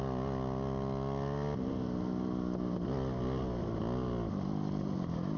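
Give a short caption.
Racing ride-on lawn mower engine running hard.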